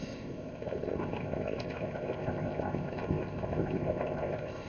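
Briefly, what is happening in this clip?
Underwater sound through a diver's camera.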